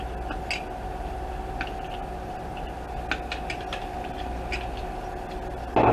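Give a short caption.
Small clicks and snips of hand tools working on circuit-board wires.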